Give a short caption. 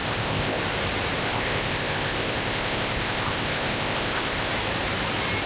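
Water rushing steadily as it pours in a shallow cascade down concrete steps, a continuous even rush.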